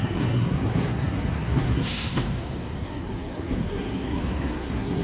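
Train running along the track with a steady rumble of wheels on rails, and a brief hissing rush about two seconds in.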